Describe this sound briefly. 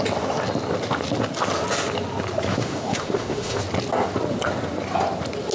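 Close-up chewing and wet mouth smacks of someone eating rice and curry by hand, with soft squishing as fingers mix and scoop rice and curry on the plate.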